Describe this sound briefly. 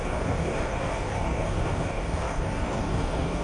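Motorcycle ride: engine and road noise.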